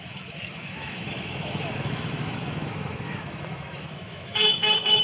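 Busy street-market background of traffic and crowd noise, then a vehicle horn honking a quick run of short toots at one steady pitch near the end, the loudest sound.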